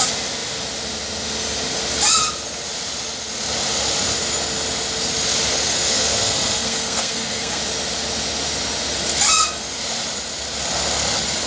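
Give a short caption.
Plasser & Theurer Unimat 08-4x4/4S track tamping machine working, its engine and hydraulics giving a steady hum.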